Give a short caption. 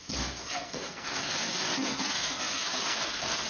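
Plastic packaging and cardboard rustling and crinkling as bagged soft goods are dug out of a large shipping box.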